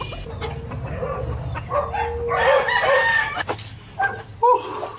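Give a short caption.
Gamefowl stags (young roosters) crowing and clucking, several calls overlapping.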